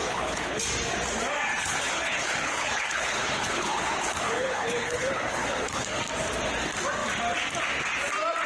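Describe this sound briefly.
Basketball game in a gym: the ball bouncing on the hardwood floor over and over, with voices echoing around the hall.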